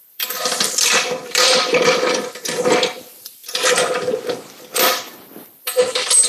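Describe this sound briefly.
Metal clanking, rattling and scraping as a steel pressure pot's lid is seated and its wing-nut clamps are swung up and fastened. The sounds come in irregular clusters, each knock drawing a short ringing note from the pot, with a couple of brief pauses.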